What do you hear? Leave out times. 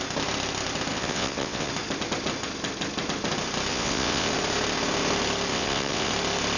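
Saito 100 four-stroke glow engine with a Keleo exhaust running steadily during break-in, its speed drifting up and down slightly a few times.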